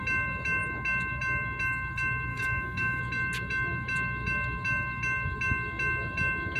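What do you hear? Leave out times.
Railroad grade crossing bell ringing steadily with the warning signals active.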